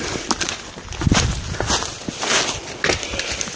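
Footsteps pushing through leafy woodland undergrowth, uneven and irregular, with a few sharp cracks.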